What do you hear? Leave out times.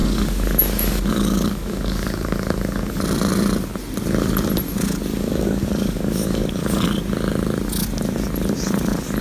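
Kitten purring softly and steadily while being stroked, with a few brief faint clicks scattered through.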